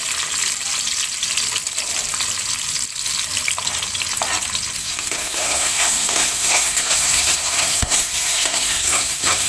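Chopped onion and shallots sizzling in hot oil in a nonstick wok, with a spatula scraping and clicking against the pan as they are stirred; the stirring clicks come more often in the second half.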